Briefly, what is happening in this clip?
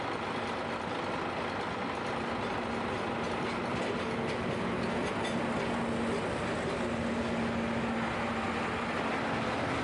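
JNR Class DE10 diesel-hydraulic locomotive's V12 diesel engine running steadily while the locomotive is uncoupled and run around its coach.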